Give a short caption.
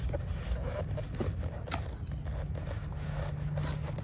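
Paper pages of a large art book being turned and smoothed flat by hand: rustling and sliding paper with scattered soft crackles and ticks, over a steady low hum.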